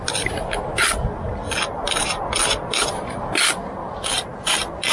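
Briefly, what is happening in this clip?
Steel pointing tool scraping and clicking as fresh mortar is worked into brick joints and taken off the trowel.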